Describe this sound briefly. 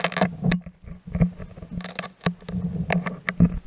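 Underwater sound picked up by a GoPro in its waterproof housing beneath lake ice: many irregular muffled clicks and knocks over a low hum that comes and goes.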